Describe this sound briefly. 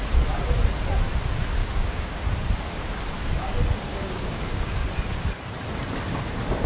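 Heavy rain falling steadily.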